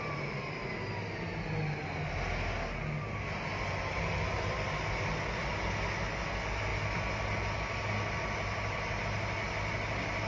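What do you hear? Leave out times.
Caterpillar 777 mining haul truck's diesel engine running under way, heard from inside the cab.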